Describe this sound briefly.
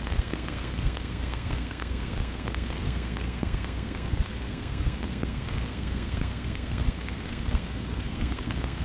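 Old film soundtrack noise with no programme sound.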